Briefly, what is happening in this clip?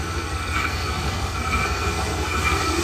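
Small motorized rail track-inspection trolley running along the rails toward the listener, its engine pulsing rapidly and evenly and growing steadily louder as it nears.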